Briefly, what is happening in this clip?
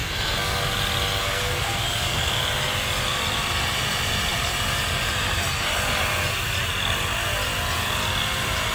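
Diesel locomotive engine running loud with a deep rumble.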